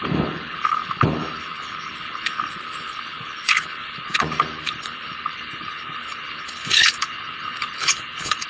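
Light handling noises at a workbench: a few short, sharp clicks and taps, spaced a second or more apart, over a faint steady background.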